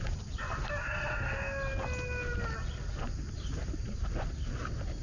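A rooster crowing once: a single call of about two seconds starting about a second in, dropping slightly in pitch at the end, over steady low background noise.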